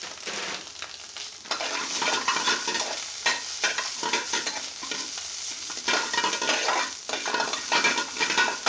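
Spinach and onions sizzling in oil in a metal frying pan, stirred and scraped with a metal spoon against the pan. The stirring grows busier and louder from about one and a half seconds in.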